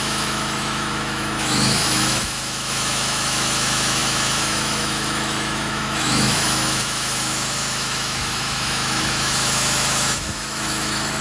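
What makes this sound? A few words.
angle grinder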